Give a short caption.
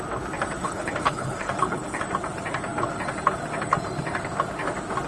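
Rotary bouillon-cube pressing machine running, giving a fast, steady clatter of clicks as it presses and ejects the cubes.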